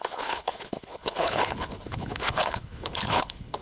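Handling noise close to a camera's microphone: irregular rustling and scraping with many small clicks and knocks as the camera is moved and set in place.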